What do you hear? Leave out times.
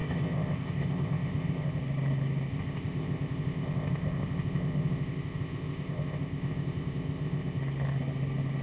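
Robinson R44 Raven II helicopter heard inside the cabin: its Lycoming IO-540 six-cylinder engine and main rotor running with a steady, even drone.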